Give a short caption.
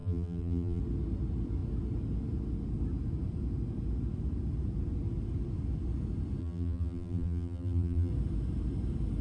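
Steady cabin noise of a Boeing 737-800 on approach, heard from a window seat by the wing: the low, even hum and rush of its CFM56 turbofan engines and the airflow, with no change in level.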